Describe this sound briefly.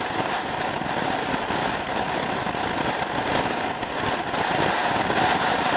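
Motor scooter engine running steadily at cruising speed, with wind rushing over the onboard camera; the level swells and eases gently.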